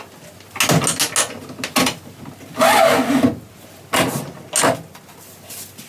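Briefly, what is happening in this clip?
Stacks of paper being handled on a guillotine paper cutter's table: a series of knocks and clicks.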